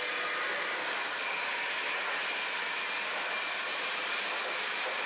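O gauge model trains running on a layout: a steady, even whir and rush of wheels on the track and motors, with faint steady tones and no distinct clicks.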